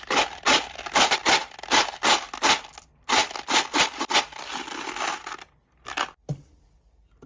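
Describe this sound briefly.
Small hard-shelled candies clicking and rattling against a folded paper box as they are handled.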